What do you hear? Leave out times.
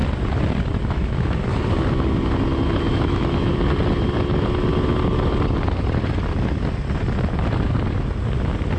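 Yamaha RD350's two-stroke parallel-twin engine running at road speed through DG expansion chambers, with heavy wind rumble on the microphone.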